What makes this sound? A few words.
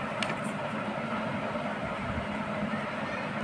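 paper and bubble wrap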